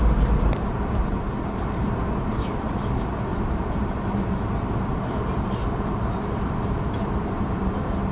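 Steady cabin noise inside an Airbus A220 taxiing on the ground: the jet engines at idle and the cabin air, with a low hum. A deep rumble drops away about half a second in, and a few faint clicks come through.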